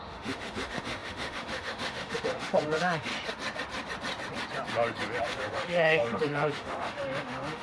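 Hand saw cutting through a fallen branch, in fast, even strokes of about five a second that start about half a second in.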